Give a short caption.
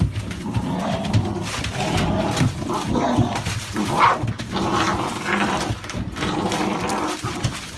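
American bully puppies play-fighting over a rag: short yips and scuffling, with newspaper rustling and crackling under their paws, and a few sharper yelps along the way.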